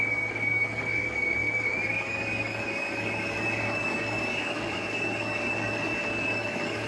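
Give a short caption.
Arno 600 W planetary stand mixer running with its flat beater, mashing cooked potatoes.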